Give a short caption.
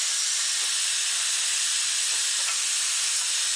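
Mechanical spring coiler and automated spring grinding line running: a steady hiss with high whining tones.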